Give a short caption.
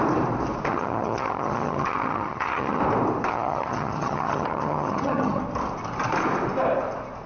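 Rattan swords and polearms knocking against helmets, armour and shields in SCA armoured combat sparring: many quick, irregular hard knocks, with people talking in the background.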